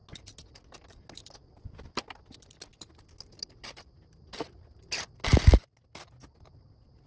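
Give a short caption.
Socket wrench and metal hand tools clicking and clinking at irregular intervals on a small engine's cylinder head as it is being unbolted.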